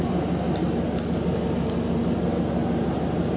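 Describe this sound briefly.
A train standing at a station platform keeps running, giving a steady, loud, even mechanical drone.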